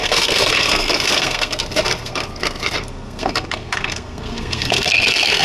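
Ice cubes poured from a stainless steel scoop into tall clear cups, clattering and clinking. One pour comes at the start and another near the end, with scattered clinks of single cubes between.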